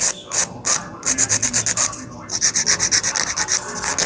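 Hand nail file rasping in quick back-and-forth strokes across the tip of an acrylic nail, shaping it into an almond shape. The strokes break off briefly a little over one and a half seconds in.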